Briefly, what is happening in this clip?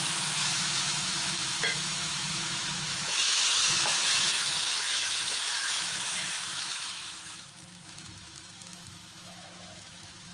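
Onions and mashed potato frying in a metal kadai, sizzling steadily, with a wooden spatula scraping and clicking against the pan as it stirs.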